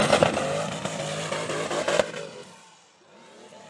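Off-road buggy's engine revving hard under load on a loose dirt slope. It cuts off abruptly about two seconds in.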